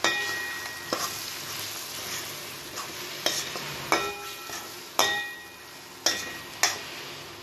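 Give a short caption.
Potatoes, tomatoes and onions sizzling in oil in a stainless steel kadai while a steel ladle stirs in spice powders.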